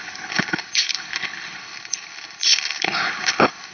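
A thin screwdriver clicking against the small metal parts of an S.T. Dupont Maxijet jet lighter, four sharp clicks spread over a few seconds, the loudest about a second in, then a brief softer rasp about three seconds in. The screwdriver is the wrong size for the screw.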